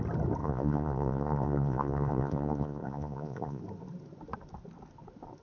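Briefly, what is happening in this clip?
Scuba diver exhaling through a regulator heard underwater.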